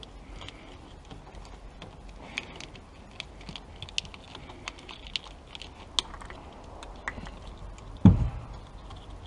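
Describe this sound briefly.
Scattered light clicks and rattles of hands handling wiring and corrugated plastic loom tubing.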